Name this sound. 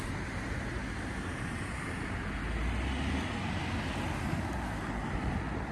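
traffic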